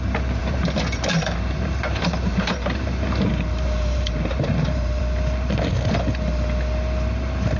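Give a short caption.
Case 580L Turbo backhoe's diesel engine running steadily under digging load, with a steady whine over its drone.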